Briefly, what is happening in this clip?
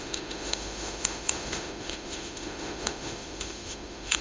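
Tonife Nova fixed-blade knife snapping in and out of its Kydex sheath.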